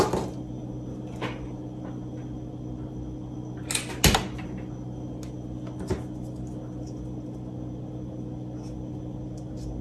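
Hands handling a craft egg and small items on a counter: a few light clicks and knocks, the loudest a pair about four seconds in, over a steady low hum.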